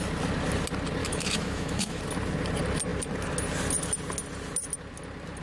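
Steel snow-chain links on a truck tyre clinking and rattling in irregular clicks as they are hooked up and tensioned by hand, one sharper clank about one and a half seconds in, over the steady hum of the truck's engine running.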